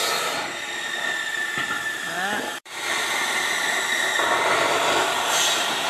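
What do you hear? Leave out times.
Electric chop saw with a circular blade running and cutting through green bamboo culms.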